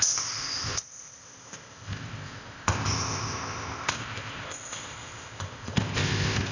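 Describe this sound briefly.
A basketball dribbled and bounced on a hardwood gym floor, many sharp bounces throughout, with sneakers repeatedly squeaking in short high squeals as the players cut and change direction.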